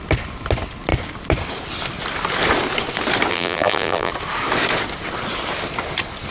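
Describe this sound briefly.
Wooden sticks and bamboo poles knocked together while they are laid into a grill rack over a wood fire.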